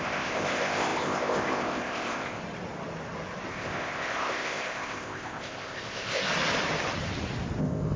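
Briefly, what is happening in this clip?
Small waves breaking and washing up on a sandy beach.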